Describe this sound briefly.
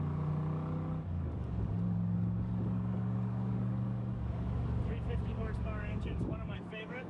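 1966 Corvette L79's 327 cubic-inch, 350 hp V8 running through side exhaust pipes while the car is driven, heard from inside the car.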